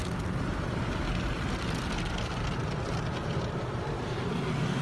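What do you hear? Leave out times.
Mark VII ChoiceWash XT soft-touch car wash, heard from inside the car's cabin: spinning cloth brushes scrub against the body and glass while water sprays over it, over a steady machine hum.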